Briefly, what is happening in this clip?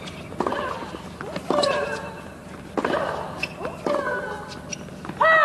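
Tennis rally.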